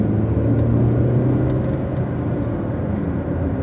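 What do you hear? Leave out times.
Car engine and road noise heard from inside the moving car.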